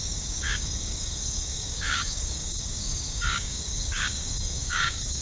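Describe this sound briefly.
Night chorus of insects, a steady high trill.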